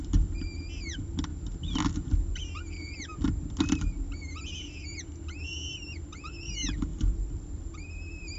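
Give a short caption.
Peregrine falcon chicks giving thin, high begging chirps while being fed.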